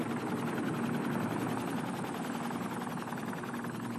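Large helicopter hovering low: a rapid, even rotor beat over dense rushing noise with a steady hum beneath, cutting in suddenly just after the start.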